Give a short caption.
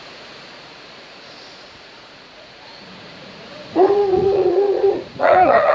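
A dog whining and yelping.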